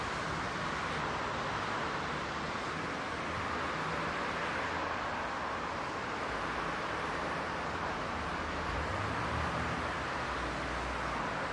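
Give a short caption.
Steady road traffic noise, a continuous wash of passing vehicles with no single event standing out.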